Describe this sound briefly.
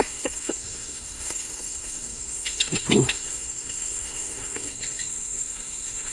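Steady, high-pitched drone of insects in the forest.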